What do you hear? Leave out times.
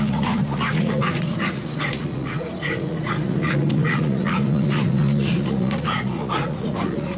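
Bull terrier chewing and mouthing a toy garden gnome.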